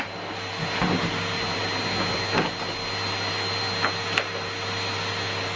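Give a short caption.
Hetty HET 160 bagged cylinder vacuum cleaner running steadily, a motor hum with a thin high whine, with scattered clicks and knocks as its plastic nozzles and wand are handled.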